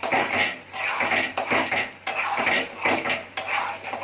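Spatula scraping and stirring thick, nearly finished egg dal tadka around a metal kadhai, in irregular strokes about twice a second.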